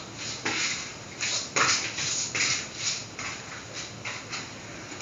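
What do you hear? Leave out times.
Wheat flatbread dough cooking in a hot pan, with irregular crackling and hissing.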